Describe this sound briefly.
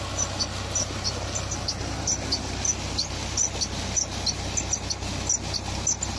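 New Holland tractor engine running steadily while it drives a tubewell pump, with water gushing from the discharge pipe.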